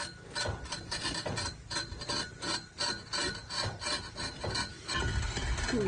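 Steel drill pipe being worked by hand in a borehole, a rhythmic rasping scrape at about three strokes a second.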